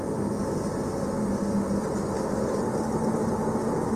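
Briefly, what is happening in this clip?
Passenger train running steadily along the track, heard from on board as a continuous rumble with a steady motor hum.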